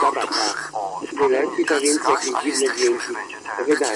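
Speech only: one voice talking continuously with a broadcast-radio sound.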